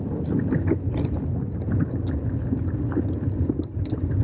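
Wind buffeting the microphone over the rumble of a mountain bike tandem's tyres rolling down a loose, rocky dirt trail, with scattered short clicks and rattles from gravel and the bike.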